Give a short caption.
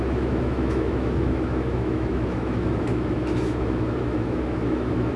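Steady hum and rush of air from glassblowing studio equipment running.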